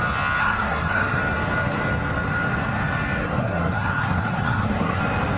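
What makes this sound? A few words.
aircraft engine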